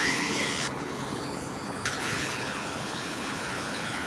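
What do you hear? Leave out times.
Electric rotary nail grinder buzzing against a Weimaraner's toenails, its pitch wavering under load.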